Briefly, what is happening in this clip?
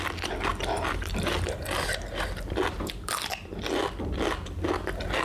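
Close-up crunching and chewing of raw cucumber: a rapid run of crisp, wet crunches from bites into the cucumber.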